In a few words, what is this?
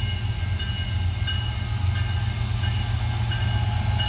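freight train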